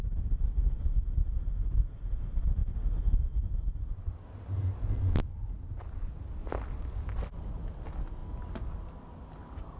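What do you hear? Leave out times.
Wind buffeting the camera microphone in a steady low rumble, with footsteps on dry dirt.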